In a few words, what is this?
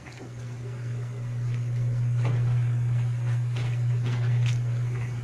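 washing machine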